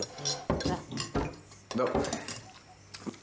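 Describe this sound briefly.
Spoons and cutlery clinking against plates and serving bowls as food is dished out at a dinner table, in many short, scattered clinks. Brief snatches of voices come in between.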